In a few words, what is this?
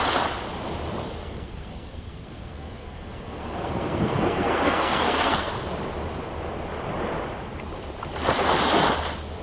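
ocean waves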